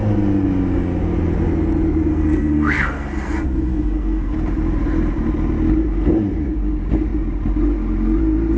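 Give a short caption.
Suzuki Hayabusa 1300's four-cylinder engine breathing through an aftermarket stainless-steel exhaust tip, heard from the rider's seat.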